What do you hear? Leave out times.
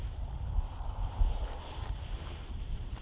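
Wind buffeting the microphone: an uneven low rumble that rises and falls with the gusts, over a faint steady hiss.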